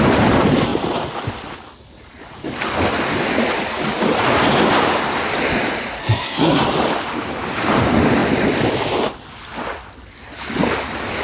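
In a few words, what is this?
surf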